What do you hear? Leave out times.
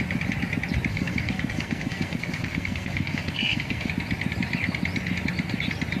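Rural field ambience: a steady, fast-pulsing high trill.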